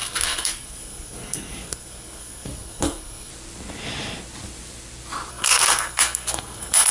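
Plastic Lego bricks clicking and rattling as they are handled and pressed onto a model, with a sharp snap about three seconds in and clusters of clicks and rustling near the end.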